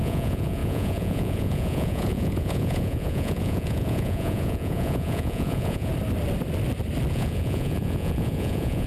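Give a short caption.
Honda GoldWing 1500 motorcycle's flat-six engine running steadily under way, mixed with a loud, even rush of wind and road noise at an onboard camera.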